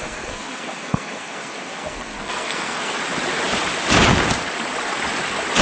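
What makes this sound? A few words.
stream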